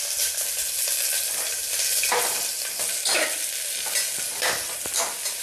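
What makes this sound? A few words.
frying onions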